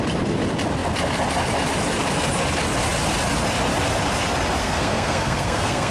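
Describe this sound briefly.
Freight train of autorack cars rolling past at steady speed: a continuous, loud rumble and clatter of steel wheels on the rails.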